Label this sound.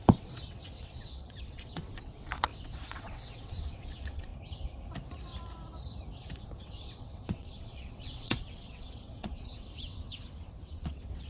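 hoe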